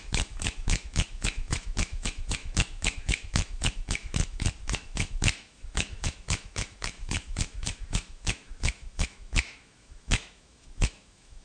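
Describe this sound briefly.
Fast ASMR clicking made with fingers and mouth right up against a condenser microphone.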